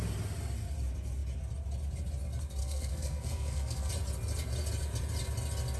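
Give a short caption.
1971 Chevrolet Chevelle's 454 big-block V8 running with a steady low rumble.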